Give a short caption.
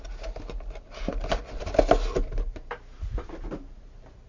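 Foil-wrapped trading-card packs crinkling and tapping as they are handled, shuffled and laid down on a table. They come in irregular bursts with a few sharper knocks.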